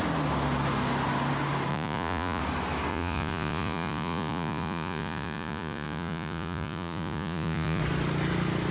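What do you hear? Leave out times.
Road traffic: motor scooters and cars passing by at speed, with a steady engine hum and three louder swells as vehicles go past.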